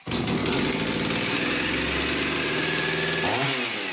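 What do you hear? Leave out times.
Jonsered chainsaw's two-stroke engine.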